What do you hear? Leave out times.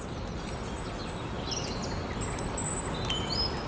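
Small birds chirping and singing over a faint, steady outdoor hiss.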